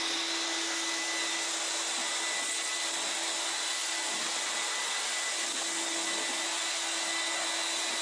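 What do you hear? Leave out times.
Vacuum cleaner motor running steadily, an even rushing hiss with a constant hum and whine.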